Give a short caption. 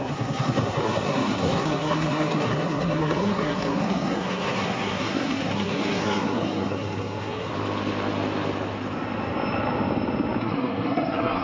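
Sikorsky S-64 Skycrane heavy-lift helicopter flying low overhead, its rotors and turbine engines running steadily.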